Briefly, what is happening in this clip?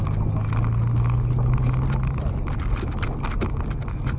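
Car driving over a rough dirt road, heard from inside the cabin.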